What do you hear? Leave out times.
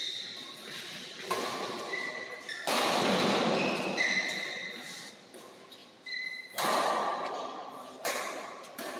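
Badminton doubles rally.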